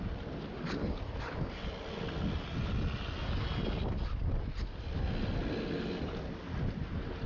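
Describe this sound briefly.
Wind buffeting the microphone: a heavy low rumble that swells and fades, with a few sharp knocks.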